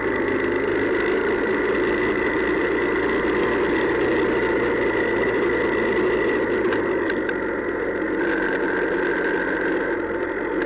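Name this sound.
motorcycle engine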